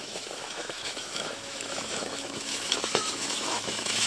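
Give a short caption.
Touring skis scraping and swishing over snow, with irregular crunchy clicks from ski poles planting and gear knocking.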